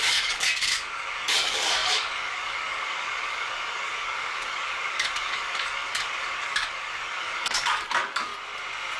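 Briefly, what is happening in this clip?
Steel barrel hoop band clattering and scraping as it is worked through a belt-driven hoop machine with a large flywheel. The metallic rattling comes in bursts.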